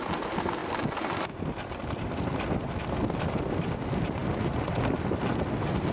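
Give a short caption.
Wind buffeting the microphone, a steady rushing noise.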